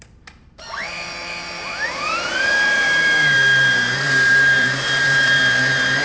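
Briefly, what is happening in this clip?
A few light clicks.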